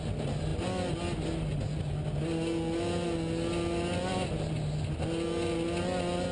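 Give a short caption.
Rally car engine heard from inside the cabin, driven hard: its note climbs and drops again and again as the driver shifts up and down through a sequential gearbox.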